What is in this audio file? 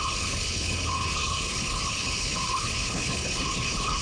Sound of Jungle
Early morning sound in a coffee estate.
birds, field-recording, forest, jungle